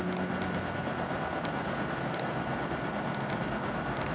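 Crickets trilling steadily in a fast, even pulse, over a low steady hum and a few faint ticks.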